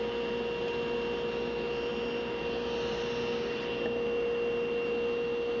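SawStop table saw running at speed with its blade spinning free, not yet cutting: a steady, loud hum with one strong, even tone.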